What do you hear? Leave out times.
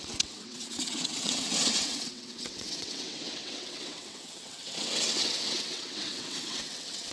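Snowboards scraping across packed snow: a hiss that swells and fades several times as riders slide by.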